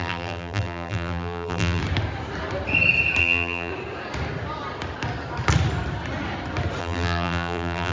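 Volleyballs being hit during passing drills and bouncing on a hardwood gym floor: a string of sharp smacks, the loudest about five and a half seconds in, over the chatter of players in a large echoing gym. A brief high-pitched tone sounds about two and a half seconds in.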